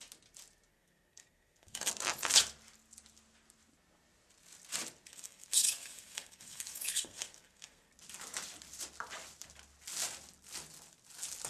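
Plastic stretch-wrap film crinkling and crackling as it is pulled, stretched and pressed by hand onto cardboard boxes on a pallet, in a run of irregular bursts, loudest about two and a half seconds in.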